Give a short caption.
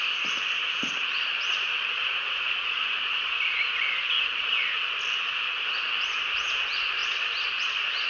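A dense, steady chorus of frogs and insects.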